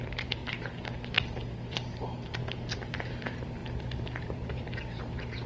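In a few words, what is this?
cat eating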